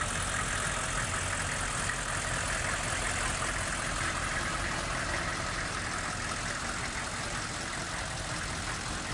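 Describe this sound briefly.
The 6.5-litre V8 diesel engine of a 1996 Chevrolet C3500 pickup idling steadily.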